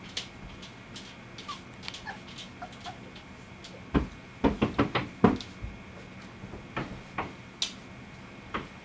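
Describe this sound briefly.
Three-week-old golden retriever puppies whimpering and squealing as they play.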